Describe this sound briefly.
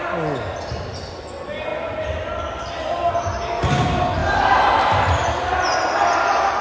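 Echoing gym ambience during a volleyball match: a volleyball bouncing on the hardwood floor and players and spectators talking.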